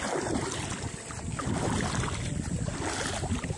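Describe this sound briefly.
Kayak paddle strokes swishing and splashing through the water in a repeating rhythm, with wind buffeting the microphone.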